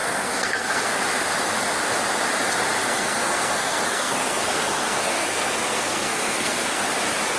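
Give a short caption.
Heavy rain falling steadily on palm fronds and foliage, an even hiss of downpour.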